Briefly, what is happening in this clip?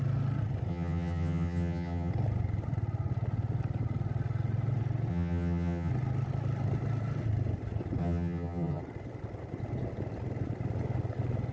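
Motorcycle engine running steadily at low road speed.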